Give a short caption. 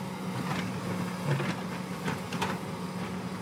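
Hyundai 220 crawler excavator's diesel engine running steadily under digging load, with irregular knocks and clatter as the bucket scrapes into the rocky hillside and breaks out stones.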